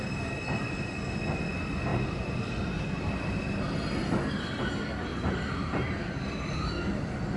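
R142 subway train pulling out of the station past the platform: a steady rumble with wheel clacks over the rail joints about once or twice a second and a high wheel squeal.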